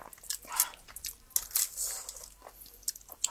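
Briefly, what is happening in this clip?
Close-miked eating of a whole steamed chicken: chewing and wet mouth sounds in a dense run of irregular clicks and smacks, with the chicken's meat and joints pulled apart by hand on aluminium foil.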